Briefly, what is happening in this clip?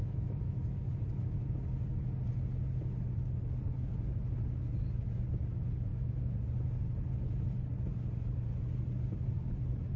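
A car being driven: a steady drone of engine and road noise with a strong, deep hum that does not change.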